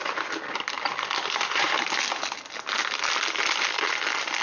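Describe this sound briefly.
A cardboard blind box being opened and its foil blind bag handled and opened, giving dense, crackly foil crinkling.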